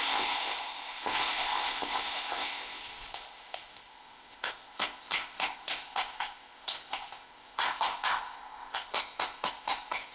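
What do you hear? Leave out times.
Rustling and scraping.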